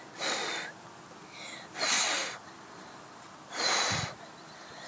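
A child blowing on a dandelion clock: three strong puffs of breath about a second and a half apart, with a fainter puff between the first two.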